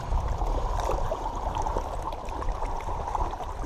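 Wind buffeting the microphone in a steady low rumble, with choppy water lapping against a rocky shore.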